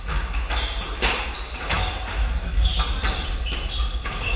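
A squash rally: sharp smacks of the ball off rackets and the walls of the enclosed court, a few each second, with rubber-soled court shoes squeaking briefly on the hardwood floor.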